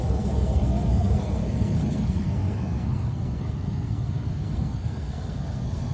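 Steady low outdoor rumble with no distinct strokes or knocks.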